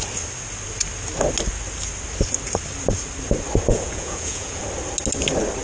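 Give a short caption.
Socket wrench and extension being worked on a Jeep 3.0 CRD's oil filter housing cap to unscrew it: scattered metal clicks and knocks.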